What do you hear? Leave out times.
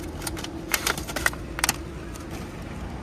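Outdoor street ambience: a steady low rumble of road traffic.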